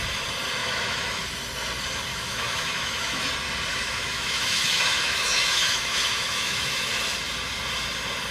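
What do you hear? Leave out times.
Gas cutting torch hissing steadily as it cuts through the steel mounts of a worn-out dump-truck liftgate, with louder crackling stretches of sparks and spatter a few times.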